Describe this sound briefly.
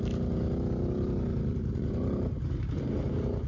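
ATV engine running and revving in a mud hole, its pitch rising and falling in repeated bursts of throttle.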